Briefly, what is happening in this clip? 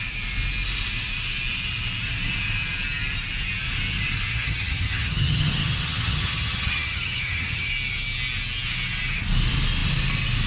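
Handheld angle grinder grinding a small metal pipe.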